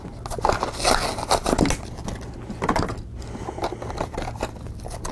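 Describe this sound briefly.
A Hot Wheels blister pack being torn open by hand: the plastic bubble crinkling and the cardboard card tearing, in quiet scattered rustles and snaps.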